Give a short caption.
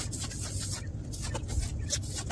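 Sandblast cabinet's blasting gun hissing steadily as the compressed-air stream of abrasive strips old rust and paint from steel mower parts.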